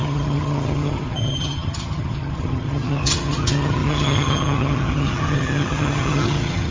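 Construction-site background: a steady low rumble, with a few sharp clicks and short high metallic clinks, the clicks bunched about halfway through.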